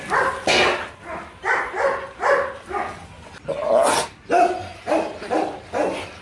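Rottweiler barking repeatedly, short calls about two a second.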